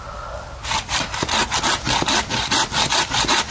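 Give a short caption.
Hand saw cutting through a thin felled conifer pole, in steady back-and-forth strokes.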